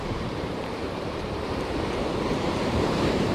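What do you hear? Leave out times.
Ocean surf breaking and washing over jetty boulders: a steady rushing that eases a little.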